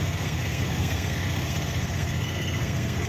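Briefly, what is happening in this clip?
Auto-rickshaw engine running steadily as it drives along, heard from inside the open passenger cabin together with road noise.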